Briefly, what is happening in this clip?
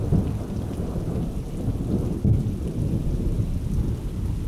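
A thunderclap over steady rain.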